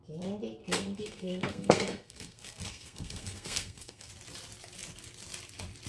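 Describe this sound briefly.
Clear plastic wrapping crinkling and rustling in irregular bursts as it is cut with scissors and pulled off a plastic gumball machine, with a few sharp clicks of plastic parts knocking.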